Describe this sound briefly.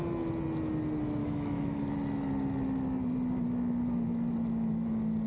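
Racing motorcycle engine heard from onboard at speed.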